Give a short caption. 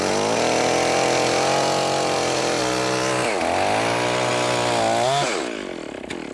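A few short knocks.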